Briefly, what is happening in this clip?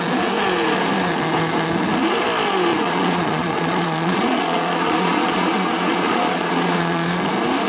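Simulated engine sound from a Traxxas On-Board Audio module's speaker in an RC Slash, idling steadily and revving up and back down a few times as the throttle is worked.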